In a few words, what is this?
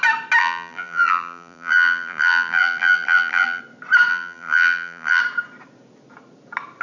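turkey call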